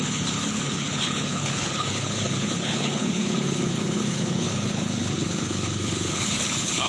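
Motorcycle engine running steadily close by, with the hum of passing street traffic.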